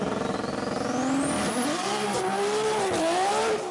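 A car engine revving, its pitch wandering up and down, with a high whine that rises over the first two seconds and then holds.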